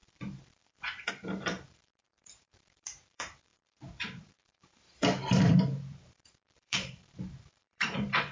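K'nex plastic rods and connectors being handled and snapped together: a series of separate short clicks and rattles, the loudest a little past halfway.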